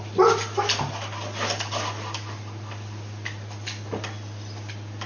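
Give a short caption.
A boy voicing a dog for a toy.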